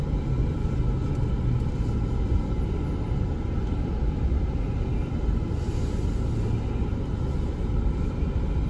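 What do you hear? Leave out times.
Steady low rumble of a vehicle in motion.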